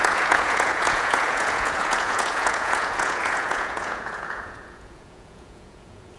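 Audience applauding. The clapping dies away about five seconds in.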